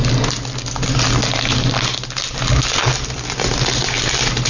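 Plastic shrink-wrap being torn and peeled off a Blu-ray case, crinkling and crackling irregularly, loudest about halfway through.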